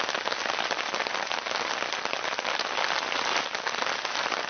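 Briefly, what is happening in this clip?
Steady rain falling on a wet gravel forecourt and into puddles, an even, unbroken hiss.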